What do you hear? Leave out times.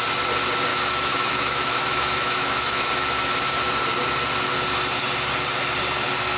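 Tsugami B018B-III Swiss-type CNC lathe running under power.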